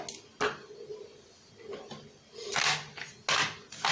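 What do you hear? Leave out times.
Moulded dark chocolate pieces tapping and sliding on a plate as they are popped out of a silicone mould and moved about by hand.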